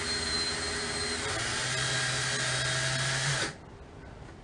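Cordless drill driving a self-tapping screw down into a boat deck: a steady motor whine with a slight change in pitch midway, cutting off suddenly a little over three seconds in as the screw seats.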